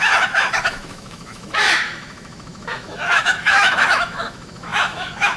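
Hyacinth macaw giving loud, harsh squawking calls in several bursts: a long run at the start, a single short call about one and a half seconds in, then more calls from about two and a half seconds in and again near the end.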